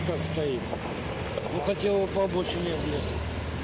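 A man talking in Russian over a steady low rumble of passing road traffic.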